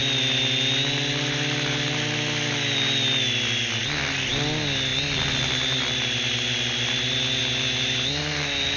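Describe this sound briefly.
Syma X1 quadcopter's small motors and propellers whining, heard from the keychain camera strapped on top of it. The pitch wavers up and down as the throttle changes.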